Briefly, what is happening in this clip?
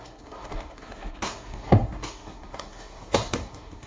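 Shiny foil-wrapped Bowman Jumbo baseball card packs rustling and crinkling as they are handled, lifted out of a cardboard box and stacked, with irregular taps and knocks throughout.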